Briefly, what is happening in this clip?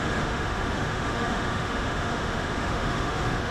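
Electric motor and propeller of a foam flying wing, heard from its onboard camera: a steady whine over wind rush.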